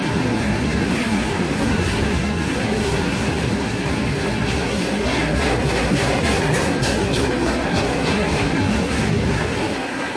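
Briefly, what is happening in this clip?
Railway tank cars of a freight train rolling past: a steady rumble of steel wheels on the rails.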